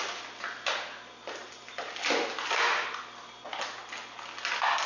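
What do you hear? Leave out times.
Cardboard-backed clear plastic blister pack being torn open by hand.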